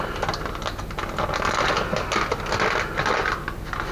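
Rustling and quick light clicks of kitchen items being handled while a seasoning is fetched, with no voice.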